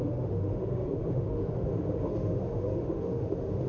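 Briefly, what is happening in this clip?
Wind and road noise on the microphone of a bicycle-mounted camera while riding through traffic.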